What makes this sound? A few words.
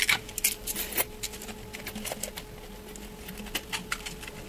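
jewelry box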